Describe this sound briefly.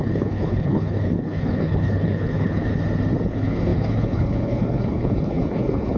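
Triumph Tiger motorcycle riding at road speed: the engine runs steadily under heavy wind rush on the microphone, its note drifting slowly up and down.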